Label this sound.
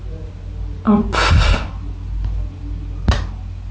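sigh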